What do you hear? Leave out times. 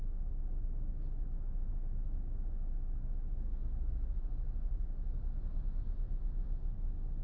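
A car's own driving noise: a low, uneven rumble of road and engine while it rolls.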